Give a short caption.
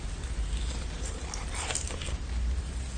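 Close-miked ASMR eating sounds of a soft, fluffy candy being torn apart and eaten: quiet tearing and crackling, with scattered sharp clicks, over a steady low hum.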